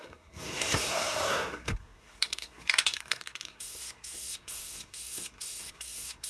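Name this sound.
spray can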